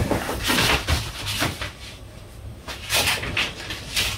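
A sheet of origami paper rustling in a few short, faint rustles as it is folded and creased by hand.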